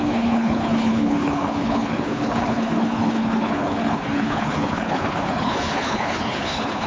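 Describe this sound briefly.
Trams and road traffic on a city street.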